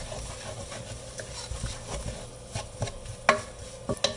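Wooden spoon stirring and scraping crumbled potato and pea samosa filling around a stainless steel pan, with a couple of sharp knocks near the end.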